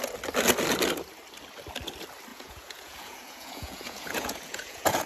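A toy car splashing into water, with water sloshing. There is a splash just after the start lasting about a second and a half, smaller splashes and knocks in the middle, and another sharp splash about four and a half seconds in.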